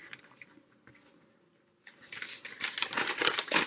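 Newspaper flyer rustling and crinkling as it is picked up and turned over, starting about one and a half seconds in after a nearly quiet start.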